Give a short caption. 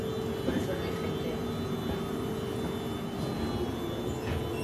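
A Tatra T3 tram moving along a wet city street; its traction motors give a whine that rises in pitch as it gets under way.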